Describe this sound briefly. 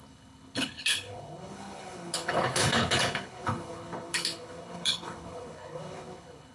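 Mushrooms, onion and garlic sizzling in a frying pan, stirred with a wooden spatula that taps and scrapes against the pan.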